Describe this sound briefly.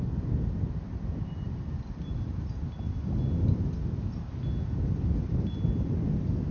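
Wind rumbling and buffeting on the microphone, with a wind chime ringing a few short high notes now and then.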